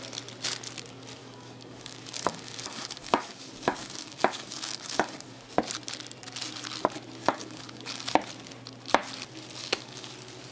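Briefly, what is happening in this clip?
Kitchen work sounds: irregular clinks and knocks of metal utensils and trays, with some crinkling, over a steady low machine hum.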